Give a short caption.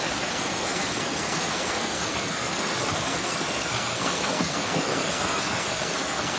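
A river flowing, an unbroken steady rush of water.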